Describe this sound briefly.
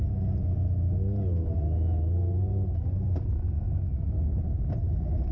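Off-road vehicle engine running on board under throttle, its pitch rising and falling as the revs change.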